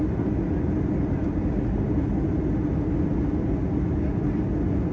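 Airbus A321 engines and rolling airframe heard from inside the cabin during the landing rollout: a loud, steady rumble with a low hum.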